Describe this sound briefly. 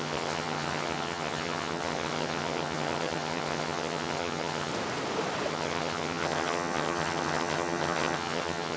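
Waterfall: water pouring down a rock face in many streams, a steady full rushing hiss.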